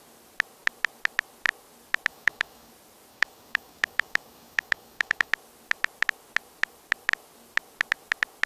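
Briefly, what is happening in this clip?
Phone's on-screen keyboard key-press clicks, one per keystroke, in quick irregular runs of typing.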